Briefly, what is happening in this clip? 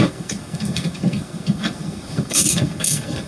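Wooden furniture panels and dowels being handled and fitted together during assembly.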